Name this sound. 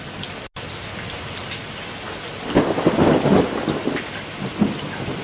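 thunderstorm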